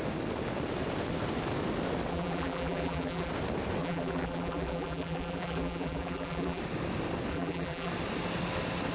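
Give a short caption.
Steady wind buffeting on the microphone of a vehicle moving at road speed, with engine and road noise running underneath.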